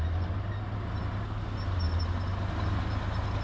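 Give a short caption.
Heavy diesel engine of earthmoving machinery running steadily under load.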